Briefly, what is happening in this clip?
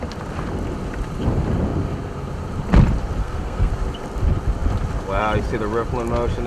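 Strong wind rumbling and buffeting the microphone in a storm near a tornado.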